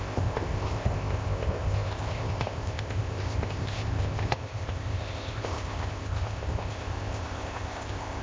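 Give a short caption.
Boardman River rushing steadily through rapids, a continuous loud wash of water with a deep low rumble beneath it.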